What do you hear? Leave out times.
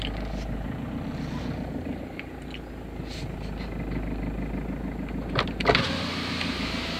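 Car engine running at low speed in stop-start traffic, heard from inside the cabin as a steady low hum with a few light clicks.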